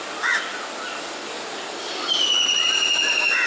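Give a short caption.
Black-rumped flameback woodpecker giving its rattling call.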